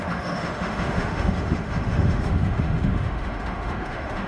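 Single-cylinder air-cooled diesel of a 1964 Deutz D15 tractor idling steadily, with a brief swell in the low rumble about two seconds in.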